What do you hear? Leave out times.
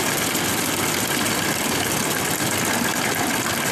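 Steady rushing of flowing river water in a headwater stream.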